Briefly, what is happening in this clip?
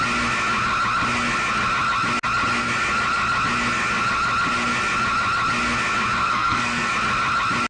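Loud, harsh, distorted emergency alert alarm tone with a fast warble, screeching on without a break apart from three momentary dropouts.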